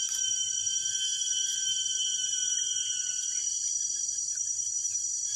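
Steady chorus of rainforest insects calling together at several high, even pitches.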